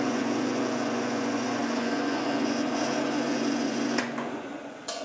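Benchtop mill-drill's spindle motor running at a steady pitch while center drilling a metal part, then switched off and winding down near the end, with a sharp click about five seconds in.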